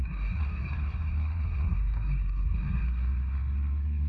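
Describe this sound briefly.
190cc pit bike's single-cylinder four-stroke engine running at low speed as the bike rolls slowly, engine speed rising and falling a few times as the throttle is opened and closed, heard through a camera mounted on the bike.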